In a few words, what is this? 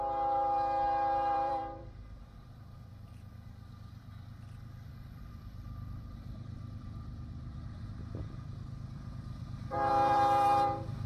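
train horn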